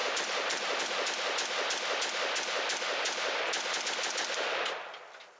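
MARCOLMAR CETME-L roller-delayed rifle in 5.56 NATO firing Aquila ammunition in rapid semi-automatic fire, about three shots a second. The shots stop about four and a half seconds in and their ring fades, followed by a few sharp clicks.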